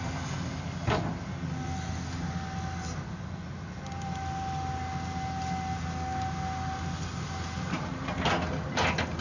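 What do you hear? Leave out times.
Caterpillar 320D2 hydraulic excavator working: its diesel engine runs steadily under load while the steel bucket scrapes and knocks against soil and brush.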